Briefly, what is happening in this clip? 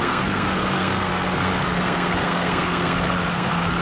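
Dirt-track race car's engine heard from inside the car at racing speed, very loud throughout.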